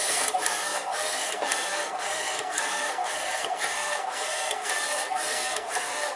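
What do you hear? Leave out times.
BYC168 UV flatbed printer printing onto bottles turned by its rotary cylinder attachment.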